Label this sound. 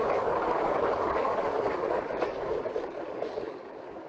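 train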